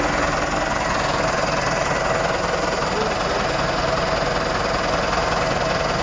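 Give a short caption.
Vehicle engine idling steadily, with an even, unbroken running sound.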